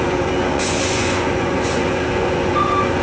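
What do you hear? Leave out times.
Heavy diesel engine running steadily.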